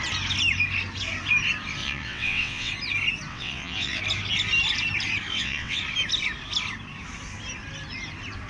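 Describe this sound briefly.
Many small birds chirping and twittering at once: a dense, unbroken chorus of short high calls.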